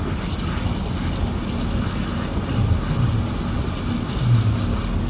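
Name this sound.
cricket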